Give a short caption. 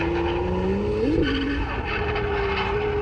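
Two drift cars running a tandem: their engines rev up and down as they slide through the corners, over a steady hiss of skidding tyres.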